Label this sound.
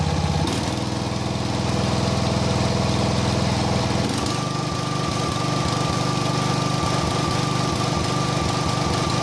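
lawn mower engine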